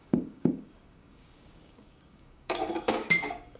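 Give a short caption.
A steel spoon clinking against glass spice bowls and an earthenware cooking pot.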